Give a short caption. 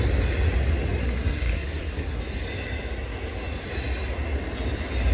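Double-stack intermodal freight train's container well cars rolling past: a steady rumble of steel wheels on the rails.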